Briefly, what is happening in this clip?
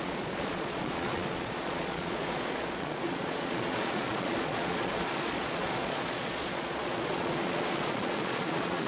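Waves breaking off a cruise ship's bow as it moves through the sea: a steady rushing wash that swells louder now and then.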